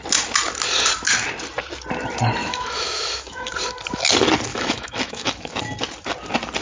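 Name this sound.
chewing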